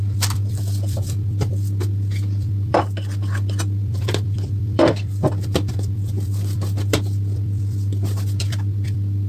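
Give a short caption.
Scattered clinks and knocks of a metal fork against a glass mixing bowl, and of hands working dough on a table, over a steady low hum.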